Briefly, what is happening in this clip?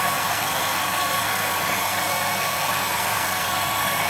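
Hair dryer and vacuum cleaner running together at full power, a steady rush of air with a thin steady whine, drawing about 10.7 A through an overloaded 6 A circuit breaker.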